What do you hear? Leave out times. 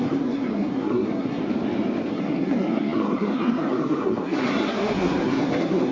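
VelociCoaster, an Intamin launched roller coaster, heard from on board the moving train: a loud, steady rush of wind and track noise, with riders' yells rising and falling over it.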